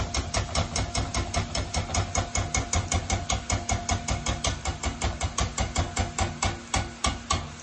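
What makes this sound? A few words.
slotted spoon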